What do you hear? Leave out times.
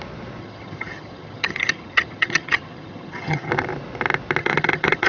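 Sunbeam Radiant Control toaster ticking and clicking while its elements glow.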